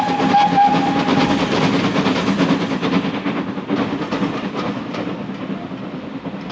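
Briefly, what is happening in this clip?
Steam train.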